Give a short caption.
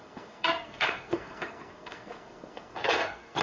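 Hammer blows on a heated metal rod clamped in a bench vise, bending it to shape while hand forging a door handle.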